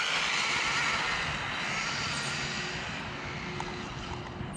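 Electric MJX Hyper Go 4WD RC truck on a full-throttle speed run: a high motor whine with tyre noise, loudest at the start and fading steadily as the truck speeds away.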